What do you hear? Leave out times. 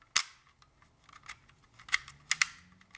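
Plastic mechanism of a no-name 35mm toy point-and-shoot film camera clicking as its shutter is fired and its thumbwheel film advance is wound with the back open and no film. There are four sharp clicks and fainter ticks between them.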